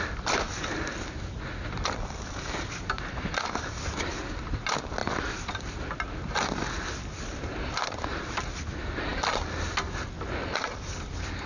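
Steel spade chopping into grassy turf and soil, a sharp cut about every second and a half as clumps are dug out and turned over.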